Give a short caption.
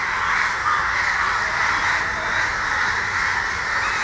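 A large flock of crows cawing continuously, many calls overlapping into a dense, steady din.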